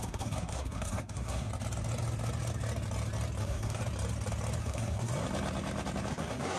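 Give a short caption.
Drag car's engine running loud at the starting line, revved and held at a steady pitch.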